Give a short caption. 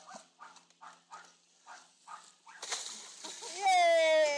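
A small dog barking and yipping in short, repeated calls.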